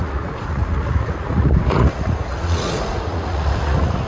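Car door slammed shut about two seconds in, over a steady rumble of wind on the microphone; a faint low engine hum follows as the sedan pulls away.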